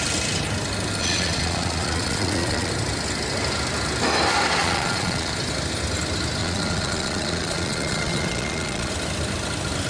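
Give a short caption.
Holden Commodore 3.6-litre V6 idling steadily with the bonnet open.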